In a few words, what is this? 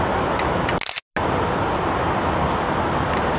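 ambient noise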